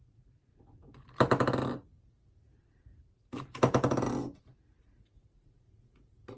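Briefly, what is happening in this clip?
Handling clicks and knocks from an underwater strobe's battery compartment and its AA cells: the rechargeable batteries clink together and are tipped out and dropped back in, and the battery cap is worked open and shut. Scattered sharp clicks.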